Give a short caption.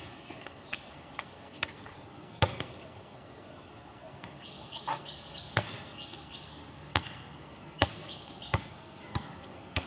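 Basketball dribbled on an outdoor hard court.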